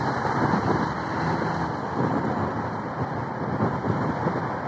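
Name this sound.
traffic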